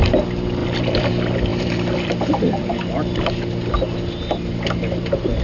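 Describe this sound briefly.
Steady low hum of a bass boat's motor.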